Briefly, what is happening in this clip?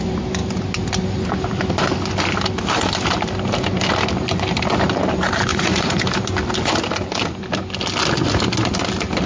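Crinkling plastic packaging and a foil lid being peeled off a salsa-and-tortilla-chip snack tray, with tortilla chips handled and crunched.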